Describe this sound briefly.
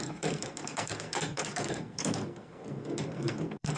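Plastic balls rolling and clattering through a K'nex ball machine's plastic tracks and rod framework: dense runs of rapid clicks and rattles, stopping and starting several times with short quiet gaps.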